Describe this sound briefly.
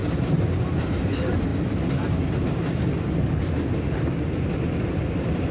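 Steady running noise inside a moving New York City 7-train subway car: wheels on the track and the car's own rattle, with a few faint clicks.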